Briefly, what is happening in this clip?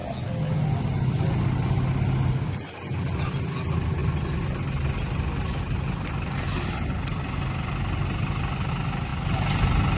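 Road-rail vehicle's diesel engine running steadily at low revs as the truck is manoeuvred to line up on the light rail track.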